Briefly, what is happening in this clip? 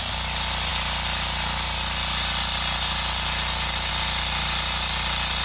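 Husqvarna 545D walk-behind tiller's engine running steadily under load as its rotating tines dig into hard, compacted red soil.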